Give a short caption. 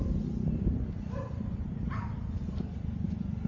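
A steady low rumble of wind and riding noise on the camera's microphone.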